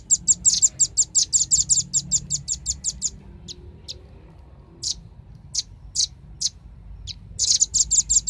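Velvet-fronted nuthatch calling: a fast chattering run of sharp, high notes, about eight a second, then scattered single notes, then a second fast run near the end.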